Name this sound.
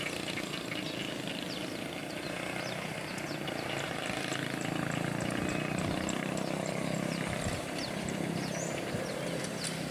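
diesel locomotive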